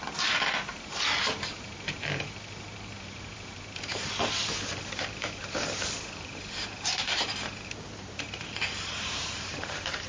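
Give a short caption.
Thick photobook pages being turned and smoothed flat by hand: paper swishing and rustling in several short bursts with brief pauses between.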